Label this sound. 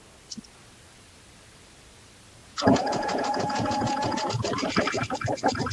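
sewing machine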